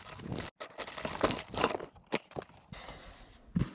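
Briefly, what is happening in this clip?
A person clambering through a cramped attic.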